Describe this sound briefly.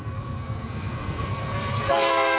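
Union Pacific AC4400CW and Kansas City Southern ES44AC diesel locomotives approach with a rumble that grows steadily louder.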